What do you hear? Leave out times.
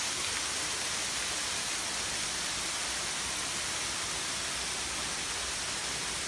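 Waterfall cascading over rock ledges: a loud, steady rushing hiss of falling water.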